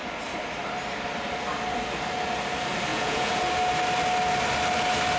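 SNCB Class 18 electric locomotive hauling double-deck coaches as it approaches along the platform. The rumble of the wheels carries a steady high whine, and both grow louder as it nears.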